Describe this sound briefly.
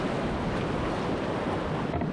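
Rushing whitewater of class 3/4 river rapids, heard from a kayak running through them.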